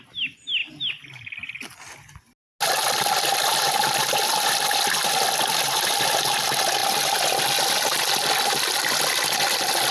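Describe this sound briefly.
Water from a small cascade pouring into a pool.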